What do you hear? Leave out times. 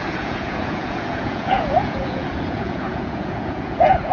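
Busy beach ambience: a steady rush of surf and wind under the distant chatter and calls of many beachgoers.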